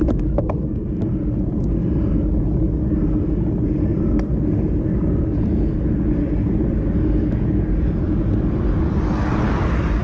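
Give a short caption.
Steady rumble of road vibration and wind buffeting a camera mounted on a road bicycle, with scattered light clicks and rattles from the bike.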